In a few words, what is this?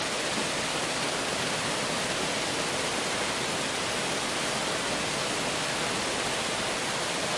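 water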